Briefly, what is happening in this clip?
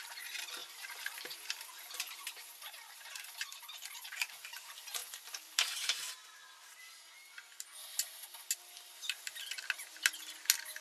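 Hands and a screwdriver working on the plastic housing of an IKEA SY sewing machine as it is taken apart: irregular clicks, taps and scraping of the tool, screws and plastic parts.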